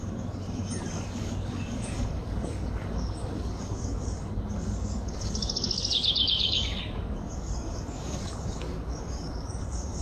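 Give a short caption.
Wild songbirds singing.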